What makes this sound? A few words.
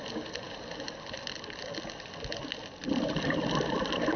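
scuba bubbles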